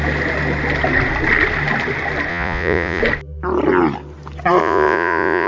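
A steady hiss with a low hum, then a brief short call about three and a half seconds in, followed from about four and a half seconds in by a dromedary camel's loud, long, pulsing grunt.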